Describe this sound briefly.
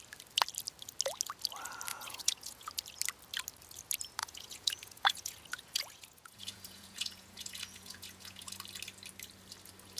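Water dripping and trickling into a shallow stone-lined pool, many separate drips in quick irregular succession.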